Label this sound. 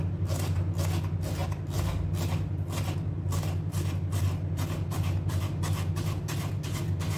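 knife chopping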